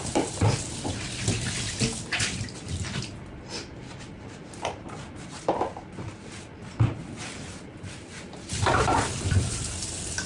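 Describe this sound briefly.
Kitchen tap running into a stainless steel sink, turned on and off in several stretches, while the basin is scrubbed with a sponge and wiped with a cloth, with scattered sharp knocks and clatters against the steel.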